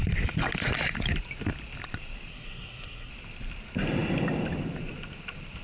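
Scuba diver breathing through a regulator underwater: a burst of exhaled bubbles crackling and rumbling for about a second and a half, then a softer breath through the regulator about four seconds in, fading over a second.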